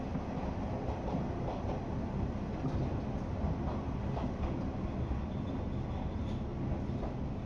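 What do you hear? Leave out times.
Interior sound of a Kanto Railway Joso Line diesel railcar slowing into a station: a steady rumble of wheels and engine that gradually eases off.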